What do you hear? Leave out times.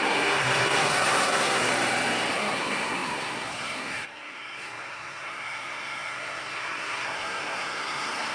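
Cars driving past one at a time at 25 mph. First a 1986 Porsche 911's air-cooled flat-six swells and fades, peaking at 70.7 dB at 30 feet. After a sudden cut, a 2002 VW Jetta's four-cylinder diesel passes, peaking at 66.8 dB.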